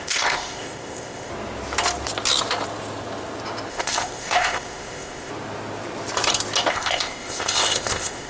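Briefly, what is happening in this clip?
Torque wrench tightening the intake nuts and bolts to 13 foot-pounds: bouts of ratchet clicking.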